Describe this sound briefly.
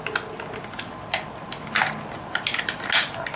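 Metal pick scraping and prying at the clips of a plastic toy bulldozer's body shell: a run of irregular small plastic clicks and scrapes.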